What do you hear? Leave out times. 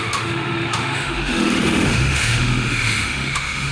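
A Toyota sedan's engine running at low revs as the car creeps forward out of a parking bay.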